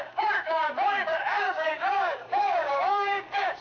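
A man's voice calling a harness race fast and without pause through the stretch drive.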